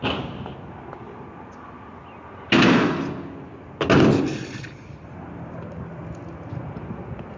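Stunt scooter hitting a skatepark ramp: a light knock, then two loud bangs about a second and a half apart, each trailing off into the rumble of the wheels rolling.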